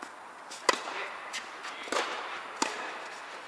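Tennis rally: several sharp pops of racquets striking the ball, roughly every half second to second, the loudest about a second in, each with a short echo off the indoor hall.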